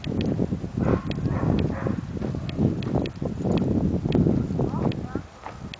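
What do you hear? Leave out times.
Footsteps on loose sand, in quick runs of soft thuds, the pace of someone walking fast or jogging.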